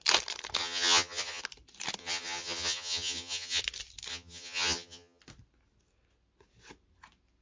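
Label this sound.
card pack wrapper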